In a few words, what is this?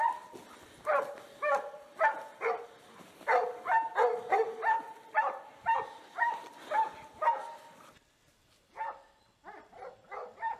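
dog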